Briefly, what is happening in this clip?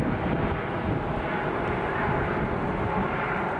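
Jet noise from the two GE90-115B turbofans of a Boeing 777-300ER on landing approach: a steady, dense rumble that holds at the same loudness throughout.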